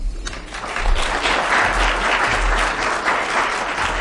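Audience applauding, starting about half a second in and then holding steady.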